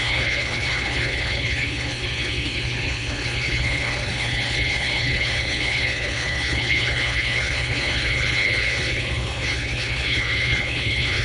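Electric hair clippers buzzing steadily as they cut hair at the side of the head, the pitch dipping slightly about eight seconds in.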